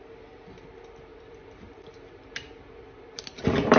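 Small metallic clicks and scrapes of pliers and a screwdriver working nickel strip tabs off the 18650 cells of a power-tool battery pack, ending in a louder clatter as the pack is handled.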